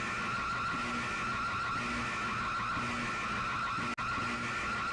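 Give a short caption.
Emergency alert system (EAS) alarm sounding without a break.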